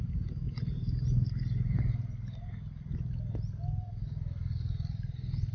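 A continuous low rumble close to the microphone with a rapid flutter, loudest about one and a half seconds in, with a few faint clicks and two short faint chirps in the middle.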